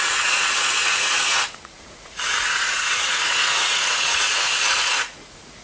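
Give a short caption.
Aerosol can of whipped spray cream hissing as it is dispensed, in three long bursts with short pauses between them.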